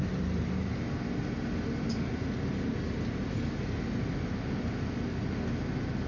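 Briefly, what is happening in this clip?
Steady road and engine noise of a moving vehicle, heard from inside it as it drives along.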